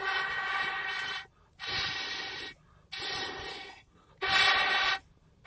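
Someone blowing hard through a metal blow pipe into smouldering campfire embers to rekindle the flame: about five long, rushing blows, roughly one a second, with short pauses for breath between them.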